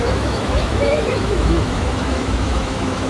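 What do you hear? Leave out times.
Steady rush of a small waterfall into a pond.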